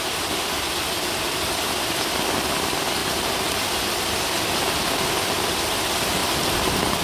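Heavy rain pouring down steadily on a paved garden path and the plants around it.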